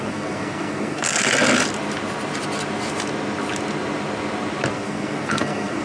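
A short rustling scrape about a second in, as of the painting board being shifted on a woven table mat, then two light clicks near the end, over a steady low hum.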